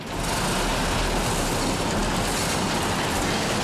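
Steel roll-up shop door being pushed open by hand, its slats rattling loudly and steadily as it rolls up, starting about half a second in.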